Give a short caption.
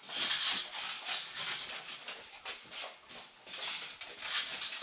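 An English cocker spaniel and a border collie eating from their food bowls.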